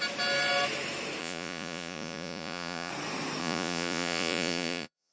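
A vehicle horn gives a quick double toot, then heavy army armoured trucks drive past with their engines running. The sound cuts off abruptly about five seconds in.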